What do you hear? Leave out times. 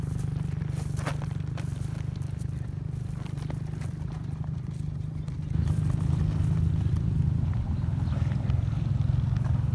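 Cast net being lifted and shaken out over a woven plastic sack.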